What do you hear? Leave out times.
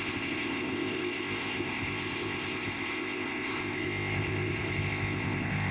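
Modified race car's engine at speed, heard from inside the cockpit. It runs loud and steady.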